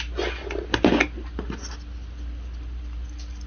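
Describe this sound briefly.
Small handling sounds from hot-gluing a sprig to a craft birdhouse.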